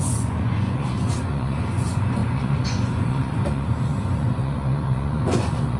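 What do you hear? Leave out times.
A steady low machine hum, broken by small clicks and knocks of a metal spoon stirring in a ceramic bowl and a plastic margarine tub being handled.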